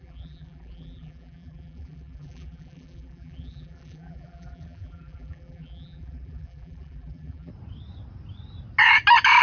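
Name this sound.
rooster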